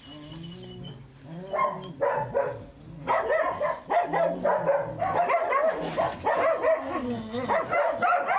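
Several dogs barking rapidly, their barks overlapping, starting about two seconds in and stopping shortly before the end.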